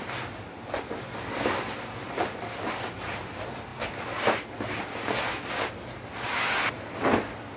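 Bedsheets and a comforter rustling as they are pulled off the bed and bundled up: a run of irregular swishes, with a longer, louder one near the end.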